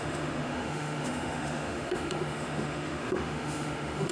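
A wrench clicking and knocking against a nut and the metal of a hydraulic valve linkage: several short sharp clicks, the loudest about three seconds in, over a steady low hum.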